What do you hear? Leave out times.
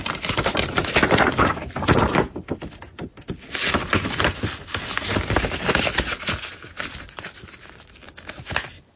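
Paper and card rustling and crinkling in two stretches as printed inserts are handled.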